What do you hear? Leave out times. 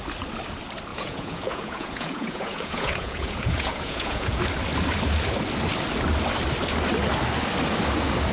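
Sea kayak paddling close under cliffs: paddle strokes splashing while the sea washes and swirls against the rocks around the boat. Wind buffets the deck-mounted camera's microphone with a low rumble.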